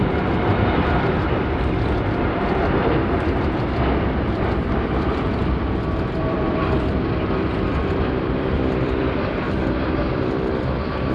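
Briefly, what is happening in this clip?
Airliner jet engines running.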